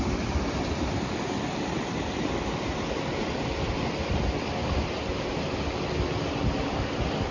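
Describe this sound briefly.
Steady, even rush of a fast-flowing mountain river.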